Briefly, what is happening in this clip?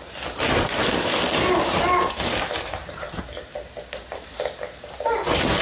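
Breaded fish fillets frying in hot oil in a pan: a faint, steady sizzle with irregular crackles as more fillets are laid in.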